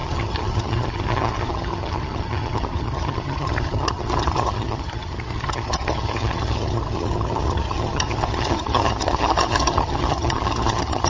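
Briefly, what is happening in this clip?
Steady wind rush on a bike-mounted camera's microphone while riding, over the low rumble of bicycle tyres on the road, with a few faint clicks and rattles from the bike.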